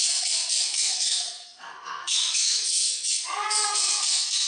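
Baby monkey crying with repeated shrill shrieks, about four a second, in two runs broken by a short pause about two seconds in.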